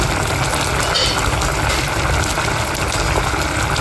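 Thick young-jackfruit (polos) curry bubbling at a simmer in an aluminium pot, a steady bubbling with many small pops.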